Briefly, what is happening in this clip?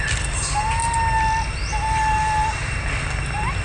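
Outdoor ambience over a steady low rumble, with animal calls.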